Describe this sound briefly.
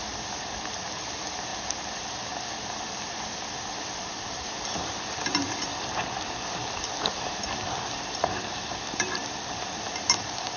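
Sweet potato fries deep-frying in hot oil in a pot.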